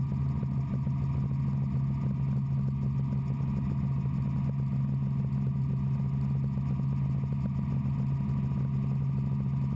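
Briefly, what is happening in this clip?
Helicopter in steady forward flight, heard from inside the cabin: the rotor and engine make a loud, unchanging low drone.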